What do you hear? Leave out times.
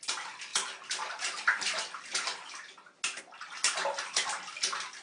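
A baby's hand slapping the water in a small plastic infant bathtub: rapid, irregular splashing.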